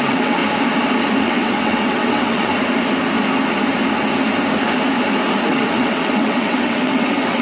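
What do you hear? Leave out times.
Inline centrifugal duct fan running steadily.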